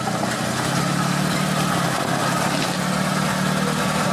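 LuAZ off-roader's Daewoo Sens 1.3 engine running steadily at low revs, with a faint click about three seconds in.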